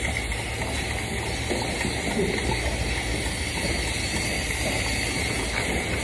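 A trigger spray bottle misting water onto hair in soft spritzes, faint over a steady background hiss.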